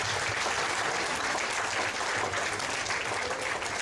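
A room of guests applauding steadily at the end of a speech.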